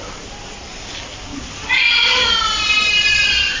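A newborn baby girl gives a faint, high-pitched squeal or whimper about halfway through, held for about two seconds.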